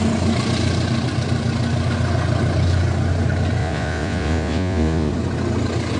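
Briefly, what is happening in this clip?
Philippine National Railways train passing a level crossing: a steady low rumble and wheel clatter.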